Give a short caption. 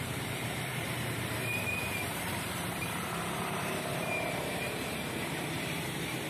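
Steady road-traffic noise with vehicle engines running.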